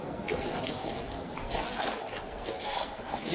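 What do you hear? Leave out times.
River water splashing and sloshing, with many uneven splashes over a steady rush of water.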